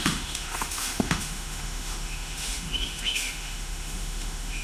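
Outdoor ambience of a few footsteps on paving stones, with scattered short bird chirps.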